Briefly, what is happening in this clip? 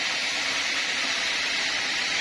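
Band sawmill running steadily as its blade cuts lengthwise through a teak log.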